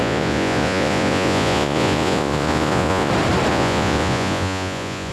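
Ocean surf breaking and washing up the beach: a rushing sound that swells about halfway through and then fades.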